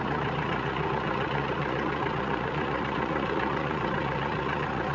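Iseki NT548F tractor's diesel engine idling steadily.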